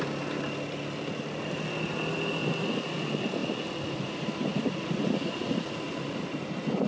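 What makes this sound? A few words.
vehicle engine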